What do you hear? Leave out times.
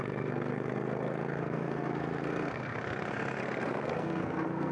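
Racing lawn mower engines running hard, heard from the rider's seat, the pitch rising and falling as the mower speeds up and slows through the turns, with other racing mowers nearby.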